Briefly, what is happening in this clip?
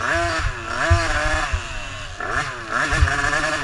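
Dirt bike engine revving up and falling back again and again as it rides a rough trail, with frequent low knocks from the bumpy ride.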